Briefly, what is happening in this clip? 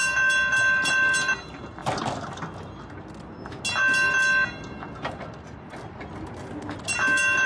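Railroad crossing warning bell ringing in rapid, even strikes.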